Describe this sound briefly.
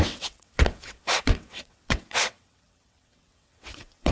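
Boots walking on a tile floor.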